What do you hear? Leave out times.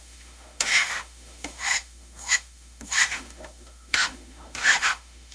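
A metal spoon stirring and scraping shrimp, imitation crab, peppers and onions around a frying pan, about a dozen short, uneven scraping strokes. Under them runs a faint steady sizzle of the mix sautéing in butter.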